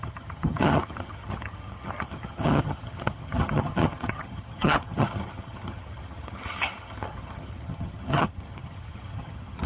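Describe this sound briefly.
Irregular knocks, thuds and rustling of things being handled at close range, like a door or panel being moved.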